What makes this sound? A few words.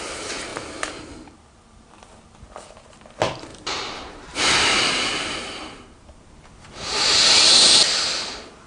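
door, sigh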